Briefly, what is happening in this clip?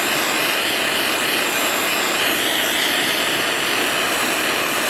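Handheld jeweller's soldering torch burning with a steady flame hiss, heating a silver ring on a charcoal block to flow hard solder paste and join the bezel.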